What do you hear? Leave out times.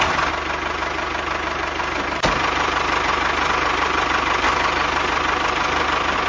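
A motor running steadily with a low drone and a constant whine, like a small tractor engine at work.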